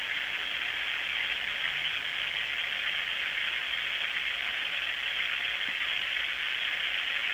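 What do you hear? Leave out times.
Steady static-like hiss with no other sounds standing out.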